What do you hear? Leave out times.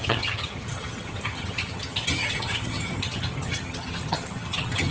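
Rice- and sago-flour-battered catfish deep-frying in hot oil in a wok: a steady, dense crackling sizzle of many fine pops, the batter being fried until dry and crisp.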